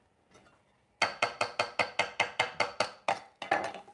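A chef's knife chopping herbs on a wooden cutting board: a quick, even run of about fourteen knocks, about five a second, each with a short metallic ring from the blade.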